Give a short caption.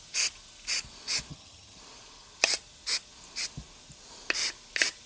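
Aerosol spray can fired through its extension straw into carburetor passages, giving about a dozen short bursts of hiss in two runs.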